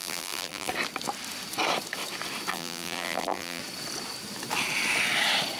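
Food-preparation handling noise: soft rustling with a few light clicks and knocks, the sharpest a little past halfway, as a sheet of deep-fried tofu is handled and cut with a knife.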